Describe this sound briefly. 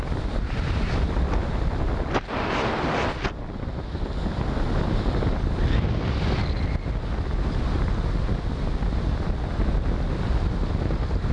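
Wind rushing over the microphone of a camera worn by a skydiver gliding under an open parachute: a loud, steady rumble.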